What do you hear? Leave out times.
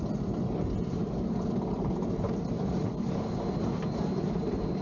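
Roller coaster chain lift pulling a wooden coaster car up the lift hill with a steady mechanical clatter.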